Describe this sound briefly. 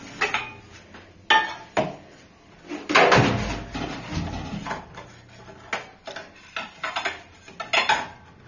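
Stainless steel cups, saucers and plates clinking and clattering as they are picked up and set down one after another, many separate clinks at an uneven pace, some ringing briefly.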